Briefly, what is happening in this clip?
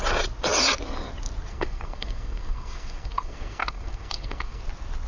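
Close-miked eating sounds of a person biting and chewing a chocolate-coated cake: wet chewing and small mouth clicks.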